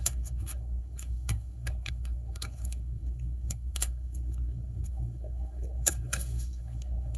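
Blue plastic pry tool clicking against the flex cable connectors inside an opened iPhone XS as they are pried loose: a run of small, irregular clicks, with sharper snaps about four and six seconds in, over a steady low hum.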